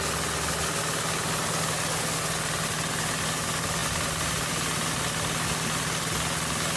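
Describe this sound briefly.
Pasquali 10.5 HP two-wheel tractor engine running steadily under load, driving a small Vidhata stationary threshing machine through a PTO shaft as wheat sheaves are fed into it. A constant low engine tone sits under an even mechanical noise from the thresher.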